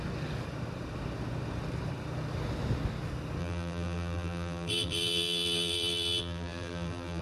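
Motorcycle cruising at steady speed, its engine and road noise a constant rumble. About four and a half seconds in, a horn gives a short blip and then a held honk of about a second and a half.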